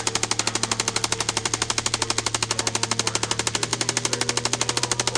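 Light machine gun firing one long unbroken automatic burst at about a dozen shots a second. A steady low hum runs underneath.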